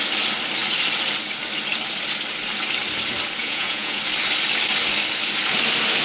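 Flour-coated chicken wings deep-frying in a pot of hot oil: a steady, loud sizzling hiss of bubbling oil.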